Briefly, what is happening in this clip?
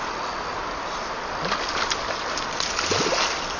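Steady rush of a fast-flowing alpine river.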